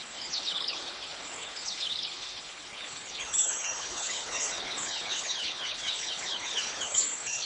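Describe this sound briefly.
Wind chimes ringing irregularly over a steady hiss, as a relaxing Zen-style background track.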